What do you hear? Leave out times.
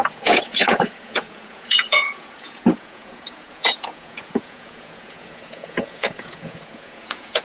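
Irregular small clicks, taps and light metallic clinks from tools and parts being handled at a soldering bench: a soldering iron, wires and the helping-hands clips.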